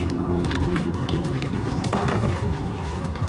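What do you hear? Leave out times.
Small water splashes and drips from a dog playing with its muzzle in a shallow tarp wading pool.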